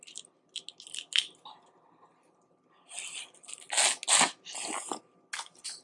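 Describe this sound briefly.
Close-up eating sounds of boiled crawfish in garlic butter sauce.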